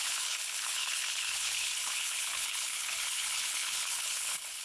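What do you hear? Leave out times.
Bok choy sizzling steadily in a frying pan of hot oil and ginger as it is stir-fried.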